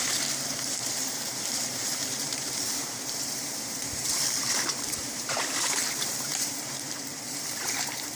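A swarm of wild honeybees buzzing around their open comb as it is smoked out: a steady hiss with a low hum beneath it, and a few brief rustles about halfway through.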